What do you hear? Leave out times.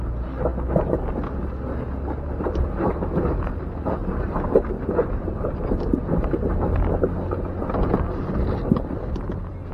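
Jeep Wrangler crawling slowly up a rock-ledge trail: a steady low engine rumble under frequent knocks and clunks of tyres and underbody on rock.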